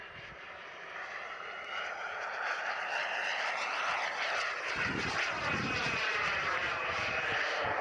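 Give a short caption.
Miniature gas turbine of a radio-controlled model jet whining as the plane flies overhead.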